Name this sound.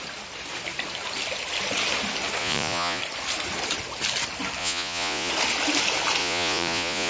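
sea water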